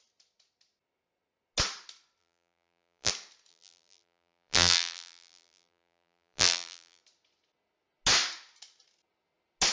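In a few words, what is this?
air rifle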